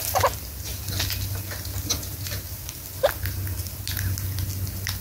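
Southern red-billed hornbills pecking seed off a wooden tree stump: irregular sharp taps of their bills on the wood. A quick cluster of taps comes in the first half second, then single taps about once a second.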